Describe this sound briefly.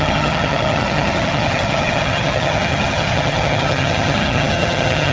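Caterpillar D6D bulldozer's six-cylinder diesel engine running steadily as the dozer pushes wet clay, with a brief dip in the engine note late on.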